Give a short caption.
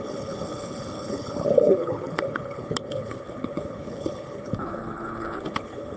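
Scuba diver breathing through a regulator underwater.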